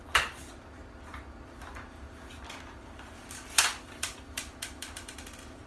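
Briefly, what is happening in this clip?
Hard clicks and knocks of a replica pulse rifle being picked up and handled, a few sharp clacks with quieter clicks between.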